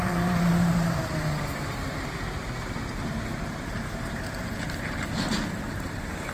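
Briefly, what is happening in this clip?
Heavy trucks' diesel engines running steadily.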